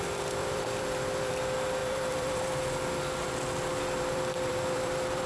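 A steady, unchanging hum over a constant hiss, with a sharp click right at the start.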